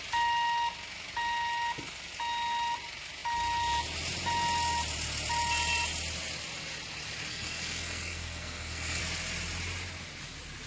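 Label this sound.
level-crossing alarm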